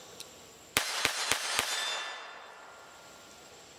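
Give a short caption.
CZ-50 pistol firing .32 ACP.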